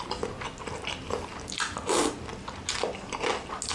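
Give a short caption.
Close-up eating sounds: noodles in spicy meatball soup slurped and chewed, with a metal fork clicking against a bowl.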